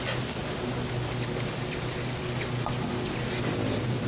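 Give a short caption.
Steady high chorus of crickets and other insects, with clusters of short, sharp dog sounds.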